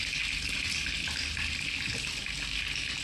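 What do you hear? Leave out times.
Oil sizzling steadily in a frying pan as egg, vegetable and pork patties cook, with scattered small crackles.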